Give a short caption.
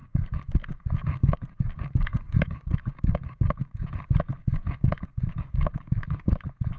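Rapid, continuous footsteps on a path, with the handheld camera knocking and jostling at every stride.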